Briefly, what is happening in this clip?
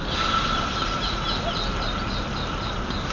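Rural outdoor ambience.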